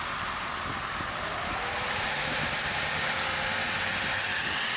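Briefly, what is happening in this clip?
City transit buses running and pulling away through traffic, their engine and transmission whine rising and falling as they accelerate.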